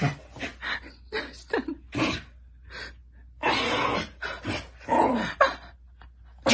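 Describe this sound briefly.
A dog pushing and burrowing into a fabric dog bed on a wooden floor.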